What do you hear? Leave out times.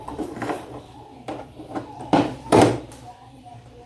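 Plastic clips of an LCD panel's frame snapping loose one after another as they are pried up by hand and with a small screwdriver.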